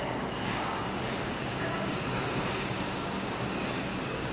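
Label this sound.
subway train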